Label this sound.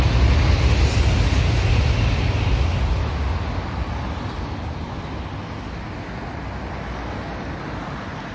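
rumble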